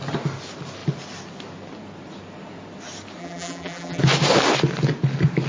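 Pug puppy snuffling with its nose pressed against a drawer: faint sniffs at first, then a loud snort about three and a half seconds in.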